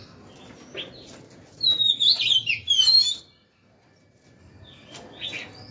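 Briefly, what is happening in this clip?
Caged oriental magpie-robin flapping and hopping about its cage: repeated wing flaps and short knocks against the perches and bars, with soft chirps.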